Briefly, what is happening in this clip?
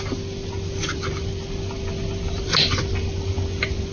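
Kitchen knife slicing through a tomato and knocking on a wooden cutting board: a few separate sharp knocks, two of them clearly louder, over a faint steady hum.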